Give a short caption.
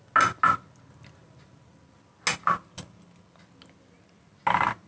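A spoon clinking and scraping against a tall drinking glass and an ice cream carton as vanilla ice cream is scooped into the glass: about eight short clinks and knocks spread out, with quiet between.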